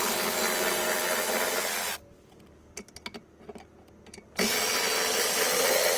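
Cordless power ratchet running in two bursts of about two seconds each, with small clicks between them, as it works fasteners on an outboard's powerhead.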